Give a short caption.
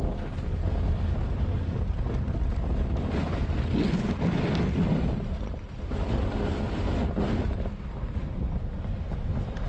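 Vehicle on Falken Wildpeak A/T Trail tyres driving through sand, a steady deep rumble with wind buffeting the microphone.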